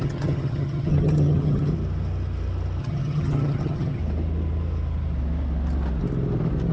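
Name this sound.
UTV engine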